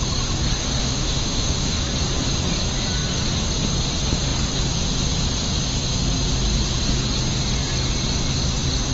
三灣南庄道路2號, Miaoli County - Insects
In the parking lot, Insects, Binaural recordings, Sony PCM D100+ Soundman OKM II